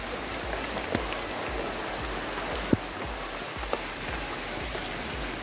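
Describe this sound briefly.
Steady rain falling.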